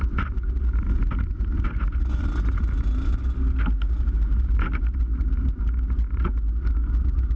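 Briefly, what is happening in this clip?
Rotax two-stroke kart engines running at low speed, picked up by a camera mounted on a kart. A heavy low rumble of vibration and wind covers them, with scattered short knocks.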